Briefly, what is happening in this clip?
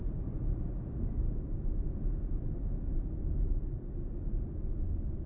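Steady low rumble of a car on the move, with road and engine noise heard from inside the cabin.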